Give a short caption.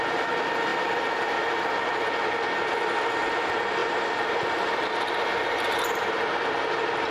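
Metal lathe running steadily with a constant hum while a 3/8-inch twist drill in the tailstock chuck is fed into the spinning metal workpiece to drill a pilot hole.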